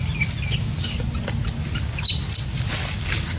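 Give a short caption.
Outdoor ambience with a steady low rumble.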